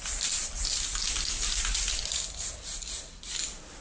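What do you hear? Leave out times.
Aerosol spray-paint cans hissing onto a wall in repeated bursts of varying length, with short breaks between strokes.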